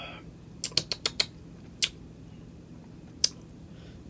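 A person tasting a dark cream soda: a brief sip at the very start, then a quick run of small lip-smacking clicks about a second in and two more single clicks later, as the taste is worked over.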